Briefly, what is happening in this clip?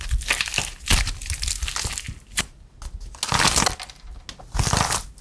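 Soft clay coated in a thin shell of dried plaster being squeezed and torn apart by hand, the plaster crackling and crunching into flakes in a dense run of small sharp cracks.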